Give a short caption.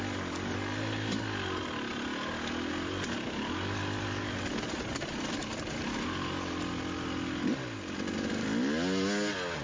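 Single-cylinder two-stroke engine of a 2019 Husqvarna TE 300i enduro bike under load on a trail climb. It holds steady throttle for long stretches.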